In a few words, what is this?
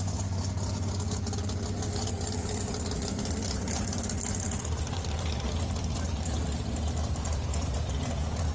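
race car engine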